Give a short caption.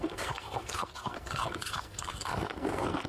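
Close-miked crunching and chewing of crisp, flaky frozen tartary-buckwheat ice, a dense run of crackly bites, with scraping as pieces are broken off in the bowl.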